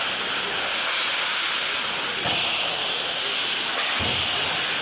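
Ice hockey play: a steady scraping hiss of skate blades cutting the ice, with stick noise, and two dull thumps, about two and a half and four seconds in.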